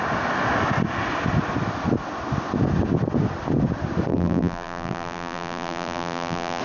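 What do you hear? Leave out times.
Steady rush of wind on the microphone mixed with road traffic noise.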